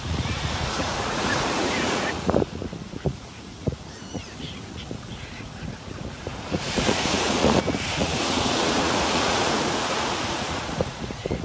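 Waves washing ashore in two swelling surges, with wind buffeting the microphone and a few faint bird calls.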